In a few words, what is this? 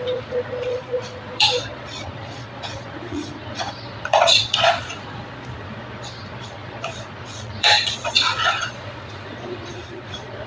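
spoon and pot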